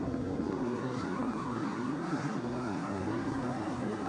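BriSCA F1 stock cars' V8 engines racing at full power, a loud, continuous engine drone that rises and falls slightly in pitch as the cars circle the track.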